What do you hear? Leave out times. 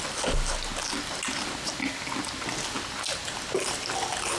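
Biting and chewing crunchy fried fast food, with scattered crunches and wet mouth clicks.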